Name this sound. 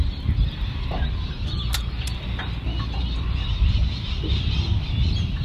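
wind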